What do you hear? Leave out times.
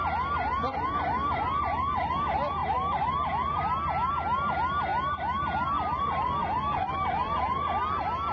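Two emergency vehicle sirens sounding together: one in a fast yelp.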